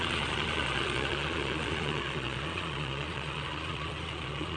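A farm tractor's diesel engine running steadily while it pulls a rotavator through wet mud, growing slightly fainter as it moves away.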